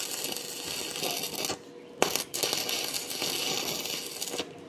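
Stick (arc) welding: the electrode crackling and sizzling as lorry hinges are tack-welded onto a mild-steel well-door frame. It runs in two stretches of about two seconds, with a short break a little under halfway through.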